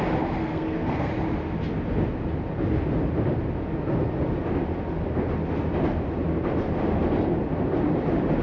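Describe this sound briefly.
JR 201 series chopper-controlled electric train running on the line, heard from on board: a steady rumble of wheels on rail with clacks over rail joints.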